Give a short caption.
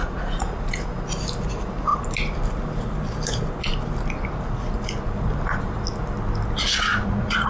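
Close, soft eating sounds of mashed potato in beef sauce: wet chewing and lip smacks, with a plastic spoon now and then clicking and scraping in a paper cup.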